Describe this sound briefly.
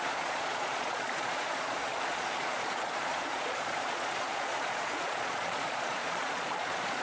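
Mountain stream running steadily, an even rushing of water.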